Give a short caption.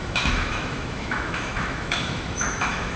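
Table tennis rally.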